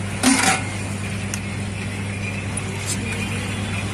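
Metal serving ladle clanking against a stainless steel curry pot, one loud clank about half a second in and a couple of lighter clinks later, over a steady low hum.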